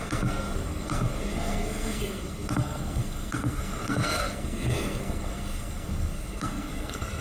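Computer mouse clicking: about six sharp single clicks at irregular intervals.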